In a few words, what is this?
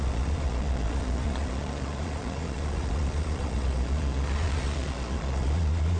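locomotive engine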